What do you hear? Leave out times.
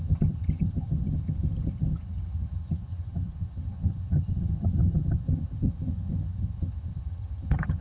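Irregular low thuds and knocks carried through a small plastic fishing kayak's hull to the camera mounted on it, from water slapping the hull and movement in the boat.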